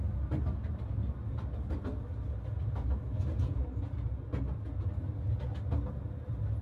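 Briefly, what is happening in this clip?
Small jetty tourist train running along its rails, heard from on board the carriage: a steady low rumble with scattered clicks and knocks.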